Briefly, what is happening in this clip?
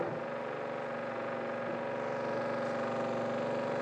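16mm film projection through an Elmo projector and the theater sound system: a steady, dense mechanical drone.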